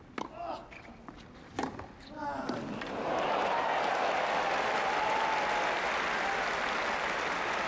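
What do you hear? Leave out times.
Clay-court tennis rally.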